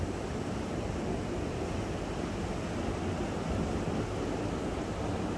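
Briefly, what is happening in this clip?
Muddy floodwater rushing down a street as a fast torrent, a steady, even rushing noise with no let-up.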